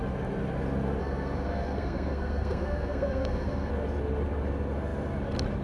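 Delivery truck's engine running at low speed, heard from inside the cab as a steady low rumble; its tone changes about a second in. Two short faint clicks come near the middle and near the end.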